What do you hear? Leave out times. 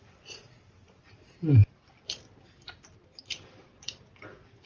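Close-up eating sounds: chewing and wet mouth clicks while eating idli with thick green coconut chutney.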